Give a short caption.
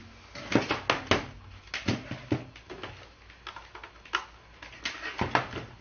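Irregular clicks and knocks from handling: multimeter test leads put down, the mended power lead's plug pushed into a Brother P-Touch label maker's power jack, and the label maker's keys pressed.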